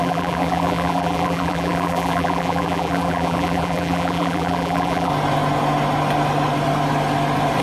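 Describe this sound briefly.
Steady hum of a kitchen appliance's fan motor running at an even pitch.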